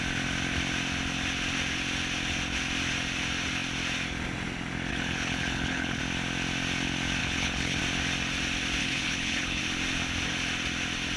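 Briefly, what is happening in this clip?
Honda engine in a BSA Bantam motorcycle running steadily at cruising speed on the move, under a steady rush of wind and road noise.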